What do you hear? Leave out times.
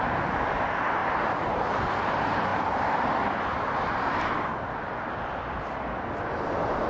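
Steady motorway traffic.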